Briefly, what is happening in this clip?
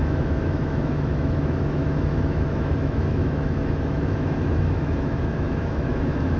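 Toyota Coaster bus under way: a steady engine drone with road noise.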